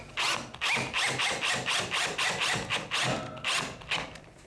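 Bosch GSR 12V cordless drill/driver running in a quick series of short bursts, about three a second, each with a brief rattling whine.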